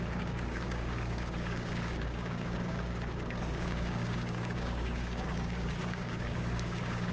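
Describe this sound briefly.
Sport-fishing boat's engine running with a steady low drone, over the even wash of water along the hull.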